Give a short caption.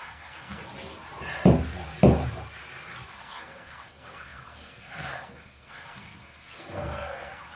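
Water from a hand-held shower running over a cat in a bathtub.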